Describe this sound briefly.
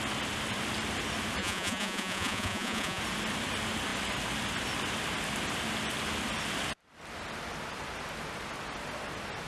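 Steady rain falling on wet asphalt, a constant hiss.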